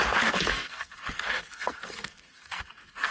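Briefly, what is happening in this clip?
Sawn wooden boards clattering and scraping as they are handled and laid down.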